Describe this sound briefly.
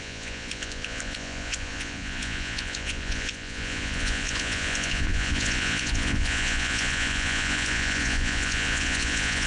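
KTM 200 Duke's single-cylinder engine rising and falling in pitch as the bike rides through heavy rain, under tyre and spray hiss from the wet road.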